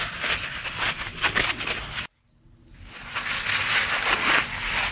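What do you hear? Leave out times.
White knit work gloves rubbing and rustling as they are pulled onto the hands, with runs of quick repeated rubbing strokes.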